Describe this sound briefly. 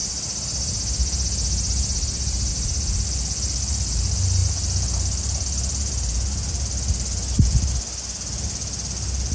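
Steady, high-pitched chorus of insects trilling without a break. A few short, low thumps break in.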